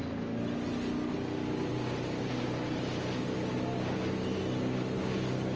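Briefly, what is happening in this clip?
The Yamaha 150 outboard motor of a small speedboat revving up as the boat pulls away.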